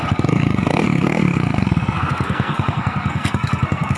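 Scooter's aftermarket Spyker exhaust, freshly repacked with new muffler fiber, idling with a steady pulse and revved up and back down a couple of times about half a second in. The crisp note is the sign that the repacking has brought the pipe's sound back to how it was.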